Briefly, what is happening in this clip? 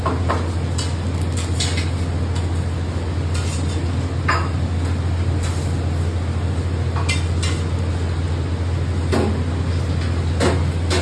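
Steady low hum of commercial kitchen equipment.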